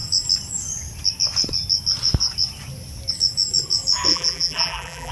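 Insect chirping: a high, evenly pulsed call at about seven pulses a second, in runs of about a second with short gaps between them.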